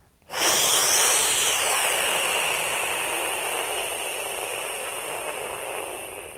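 A woman's long, breathy whispered exhalation of one of the Taoist six healing sounds. It starts suddenly about half a second in, holds steady for about six seconds, then fades out near the end.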